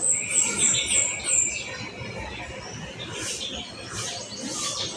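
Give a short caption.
Small bird chirping.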